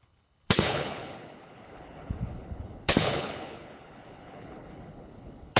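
Three semi-automatic rifle shots, about two and a half seconds apart, each followed by a long echo that dies away.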